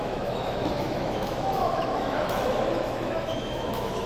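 Badminton rally in a large echoing hall: sharp racket hits on the shuttlecock and shoes squeaking on the court floor, over steady background chatter.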